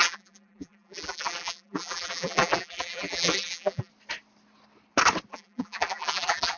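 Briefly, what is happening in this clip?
Panini Totally Certified hockey card box being opened by hand and its wrapped packs pulled out: irregular rustling, crinkling and scraping of cardboard and wrappers in short bursts.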